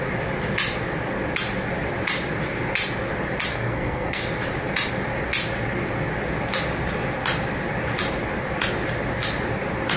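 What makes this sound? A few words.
clicking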